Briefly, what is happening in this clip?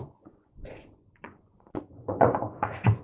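Knocks, clunks and scraping from hands and tools working on a washing machine's outer tub as the counterweight is taken off and set down, with a few metallic rings.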